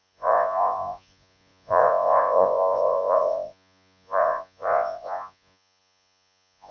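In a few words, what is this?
dog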